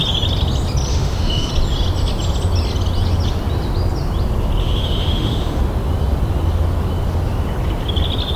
Kirovskiy rayon, Yekaterinburg, Sverdlovsk Oblast, Russia - Russian City forest interesting bird - b/g skyline
We took a bus to a forest area recommended by our host in Yekaterinburg and i came across this rather lovely bird singing, the file has been slightly edited to remove wind bumps.